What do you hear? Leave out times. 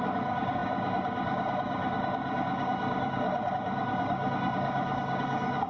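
Steady whine of a small motor heard underwater.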